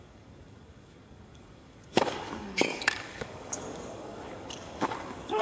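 Tennis ball struck by rackets and bouncing on a hard court: a few sharp hits a fraction of a second apart, starting about one and a half seconds in. Near the end, a stadium crowd bursts into loud cheering as the set point is won.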